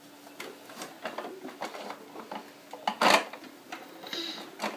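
Hard plastic clicks and knocks from a toy tow truck and toy car being handled, with one louder clatter about three seconds in.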